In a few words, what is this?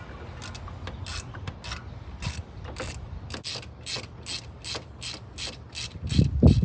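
ratchet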